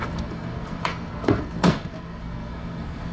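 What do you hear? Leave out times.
Plastic trim clips popping and the interior trim panel of a Lexus GX470's rear swing door knocking as it is pulled off the door. Scattered sharp clicks and knocks.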